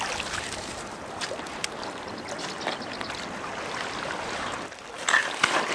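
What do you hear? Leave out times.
Water lapping and splashing on a rocky sea shore, with stones and gravel clicking as they are handled.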